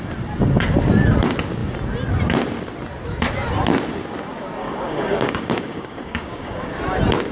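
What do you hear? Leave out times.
Fireworks display, heard from a distance.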